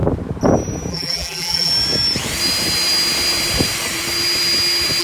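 A power tool's motor starts about half a second in and runs steadily with a high whine.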